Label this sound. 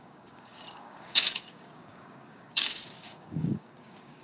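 metal debris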